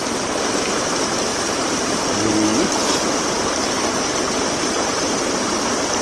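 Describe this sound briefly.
Steady rush of water flowing through a bamboo fence weir, with a few faint clicks.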